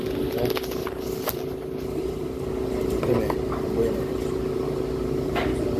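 A steady mechanical hum with a few light clicks and knocks over it.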